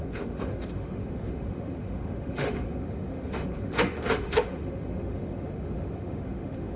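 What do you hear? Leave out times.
Scattered sharp metallic clicks and knocks of hand tools and the steel enclosure as a fused electrical disconnect is unwired and taken off a rooftop HVAC unit, over a steady background rumble.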